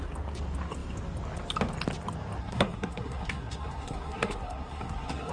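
Close-miked eating sounds: wet chewing, lip smacking and fingers working through fried fish and rice on a plate, heard as many short, irregular clicks. A steady low hum runs underneath.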